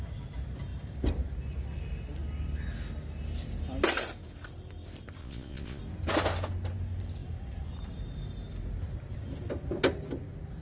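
A steady low rumble with a few sharp clicks and two short loud hissing bursts, about three and a half and six seconds in.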